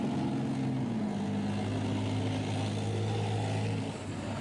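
Leopard 2 tank's V12 diesel engine running as the tank drives past, a steady drone with track and running-gear rumble; the engine note shifts about a second in. A faint high rising whine comes in near the end.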